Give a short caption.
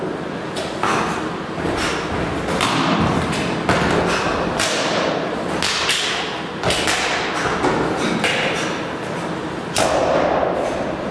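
Sharp stamps, landings and slaps from a changquan (long fist) wushu routine, irregularly spaced and ringing in the gym, with the swish of the loose uniform between them.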